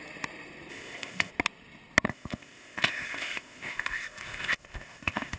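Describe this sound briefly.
Irregular knocks, clicks and rustling from gear, footsteps in dry brush and a gloved hand bumping a helmet-mounted camera, with a rough background rumble.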